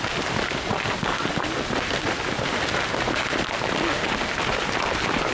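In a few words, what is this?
footsteps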